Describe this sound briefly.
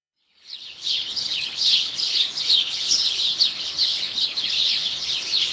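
A dense chorus of small songbirds chirping, many quick overlapping calls at once.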